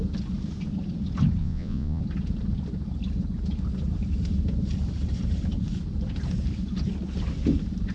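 Steady low rumble, with light rustling and small clicks of a waterproof jacket and a paper card being handled close to the microphone.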